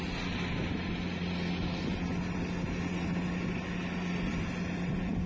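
Kubota DC-70 Plus rice combine harvester running steadily as it harvests: a constant engine drone with a steady hum, and wind buffeting the microphone.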